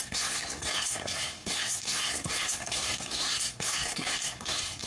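Wooden spatula stirring roasted split chickpeas in a black wok-style pan: the dry grains rattle and scrape against the metal, with a stroke about twice a second and a few sharp clicks.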